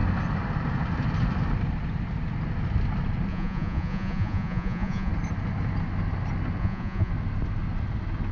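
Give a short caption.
Shantui SD16E crawler bulldozer's diesel engine running steadily under load as it pushes soil with its blade.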